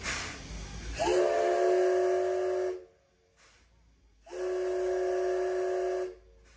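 Steam whistle of the C11 steam locomotive sounding two long blasts, each about two seconds, several notes at once. The first slides up briefly into its note. Before them come a couple of short hisses of steam.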